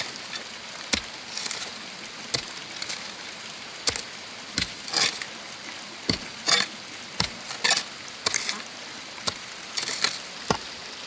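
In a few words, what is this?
hoe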